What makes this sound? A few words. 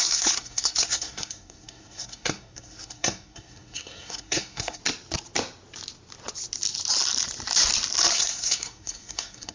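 card pack wrapper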